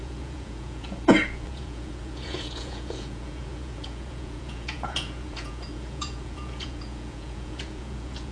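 Eating at a table: a single short loud burst about a second in, then scattered light clinks of a metal spoon against ceramic bowls as rice and stew are scooped, over a steady low hum.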